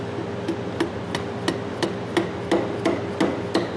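Hammer tapping on the steel swivel head of a breaker bar, a steady run of light blows about three a second that grow louder toward the end.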